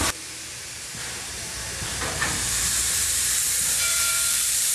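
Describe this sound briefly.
Susquehanna 2-8-2 steam locomotive #142 hissing steam.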